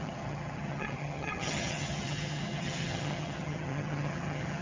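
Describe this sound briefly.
Motorcycle engine running under way with road and wind noise, traffic around, and a vehicle horn sounding briefly.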